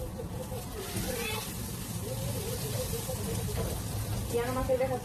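Tortillas frying in hot oil in a pan, a steady sizzle that grows louder about one and a half seconds in, with faint voices underneath.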